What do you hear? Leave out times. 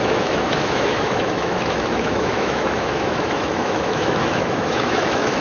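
Steady rushing of choppy open water, small waves lapping and churning.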